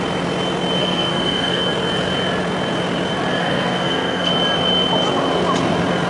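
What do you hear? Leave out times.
Steady low engine drone.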